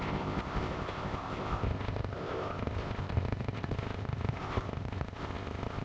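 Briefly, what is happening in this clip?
A car driving along a road, a steady rumble of engine and tyre noise heard from inside the moving vehicle.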